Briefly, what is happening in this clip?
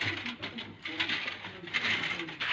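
Rusty wire being pulled out by hand, scraping and clinking against a woven plastic sack and scrap metal. The sound is an uneven rustle with many small clicks.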